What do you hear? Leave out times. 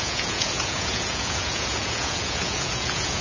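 Heavy rain falling steadily onto a flooded paved path and the surrounding leaves, an even, unbroken hiss.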